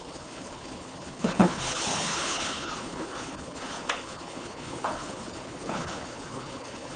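A cat jumping into a tall cardboard box: two sharp knocks just under one and a half seconds in and a short rustle, then a few dull cardboard thumps as the cat lands and moves about inside the box.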